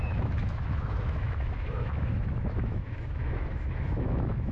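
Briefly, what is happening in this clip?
Wind buffeting a helmet-mounted camera's microphone on a fast mountain-bike descent, with mountain-bike tyres running over gravel and the bike giving scattered rattles and knocks.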